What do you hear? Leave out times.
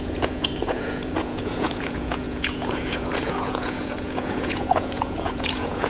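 Close-miked chewing and biting of two people eating chicken and innards with their hands, full of short sharp mouth clicks and smacks, over a steady low hum.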